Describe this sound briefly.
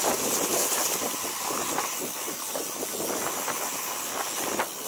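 Wind buffeting a chest-mounted action camera's microphone as a mountain bike descends a dirt trail, with tyres crunching on loose dirt and irregular rattles and knocks from the bike over bumps.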